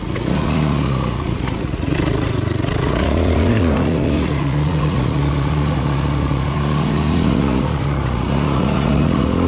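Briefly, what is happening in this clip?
Yamaha WR250F dirt bike's four-stroke single-cylinder engine being ridden, its pitch rising and falling over and over as the throttle opens and closes.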